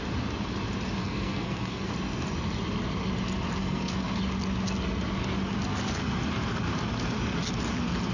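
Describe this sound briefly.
New Flyer XDE40 diesel-electric hybrid bus driving, a steady drone with a low hum that wavers a little in pitch. A few clicks or rattles sound through it.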